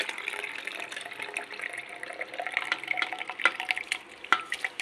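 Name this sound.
pouring liquid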